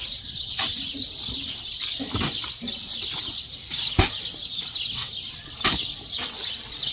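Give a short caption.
Chickens clucking.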